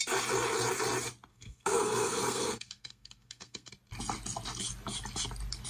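Aerosol spray deodorant hissing in two bursts of about a second each, followed by a run of quick clicks and rustles.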